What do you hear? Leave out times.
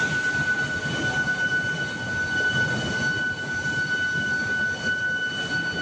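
Steel billet induction heating line running: a steady high-pitched whine over the continuous rumble of the motor-driven roller conveyor carrying a red-hot billet.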